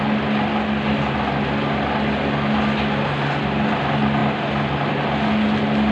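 Steady hum of a small running motor with an even rush of air, holding a constant pitch and level throughout.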